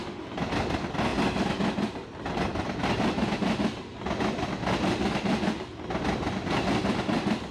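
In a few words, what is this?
freight train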